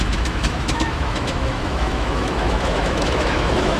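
Miniature live-steam locomotive, a brass model of a DB class 64 tank engine, running past on raised track. A quick run of sharp clicks comes in the first second and a half, over a steady low rumble that grows a little louder near the end.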